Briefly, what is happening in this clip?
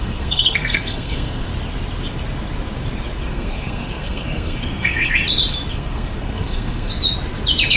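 Birdsong: several birds calling in short chirps and quick trills, scattered irregularly, over a thin steady high tone.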